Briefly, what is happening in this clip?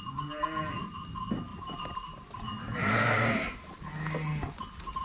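A flock of sheep bleating, many overlapping calls one after another.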